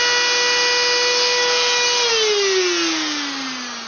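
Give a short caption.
Electric die grinder with a carbide rotary burr running at full speed with a steady high whine.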